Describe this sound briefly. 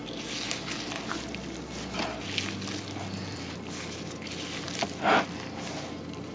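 Rubber-gloved hands kneading raw ground-beef meatloaf mixture in a bowl: soft, irregular squishing.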